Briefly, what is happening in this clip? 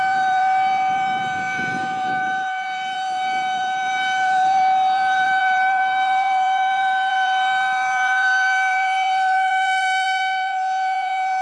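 Federal Signal 2001-130 single-tone rotating electromechanical siren sounding a steady alert signal as a test.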